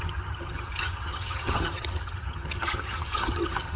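Kayak paddles dipping and splashing in a slow river, with water lapping around the plastic boats: a run of short, irregular splashes over a steady low rumble.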